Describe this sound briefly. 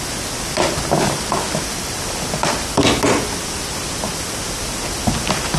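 Scattered light taps and scuffs on a cardboard box as a cat plays at a hole in it, batting at a thin wand toy waved over the opening.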